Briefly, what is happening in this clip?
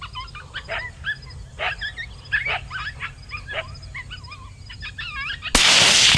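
A coyote barking and yipping in a long run of quick, high-pitched calls, many of them rising and falling.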